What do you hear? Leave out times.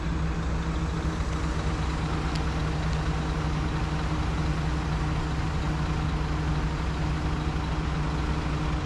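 Heavy diesel engines of a dump truck and a Caterpillar hydraulic excavator running steadily.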